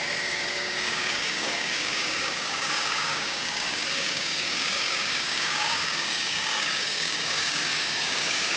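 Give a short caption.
Small electric motor of a model railway track-maintenance vehicle whirring as it runs along the track. The whir grows louder as the vehicle comes close.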